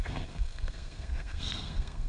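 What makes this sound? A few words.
handling noise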